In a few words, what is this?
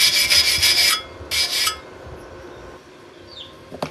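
wire brush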